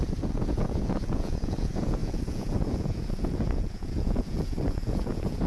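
Strong wind buffeting the microphone in a loud, fluttering rumble, over surf breaking on the beach.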